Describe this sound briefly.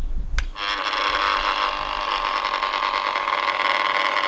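Electric rotary polisher buffing oxidised fibreglass gelcoat with cutting compound.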